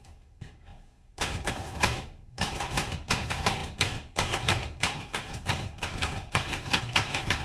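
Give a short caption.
Typewriter keys clacking in fast, even runs of keystrokes, broken by a few short pauses.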